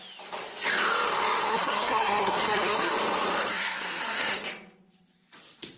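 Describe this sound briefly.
Cordless drill boring into the steel wall of a barrel in two runs.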